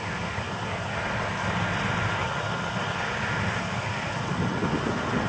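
Claas Lexion 770 combine harvester running steadily while harvesting and unloading grain, with the tractor beside it: a continuous low mechanical drone that grows a little louder about one and a half seconds in.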